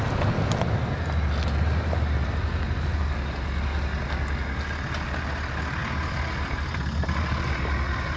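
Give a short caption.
Toyota LandCruiser 70's engine running at low speed as it crawls down a stony dirt track towing a camper trailer, with occasional clicks and crunches from the tyres on the gravel.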